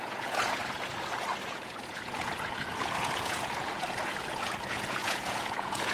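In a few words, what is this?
water splashing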